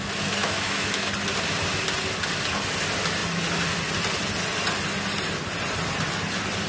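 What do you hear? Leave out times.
Rows of knitting machines running together: a steady mechanical din over a constant low hum, with scattered clicks and clacks.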